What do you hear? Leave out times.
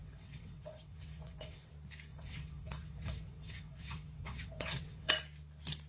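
A metal spoon clinking and scraping against a glass bowl in short irregular strokes, tossing a chopped salad.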